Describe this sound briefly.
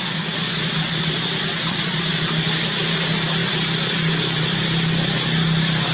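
A steady low mechanical hum under faint rustling.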